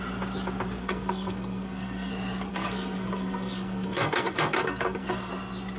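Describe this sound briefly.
Silicone pastry brush dabbing melted butter onto a raw chicken.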